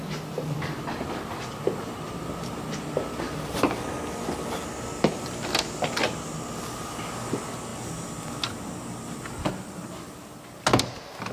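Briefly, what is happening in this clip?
Steady outdoor background hum with scattered light clicks.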